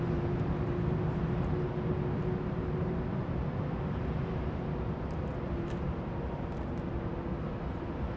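A Norfolk Southern freight train running by: a steady low rumble with a steady engine hum, easing off slightly, and a few faint clicks.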